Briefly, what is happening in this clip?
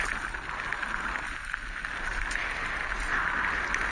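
Mountain bike riding fast down a gravel dirt track: wind rushing over the microphone with tyres crunching on loose stones, and scattered clicks and rattles from the bike.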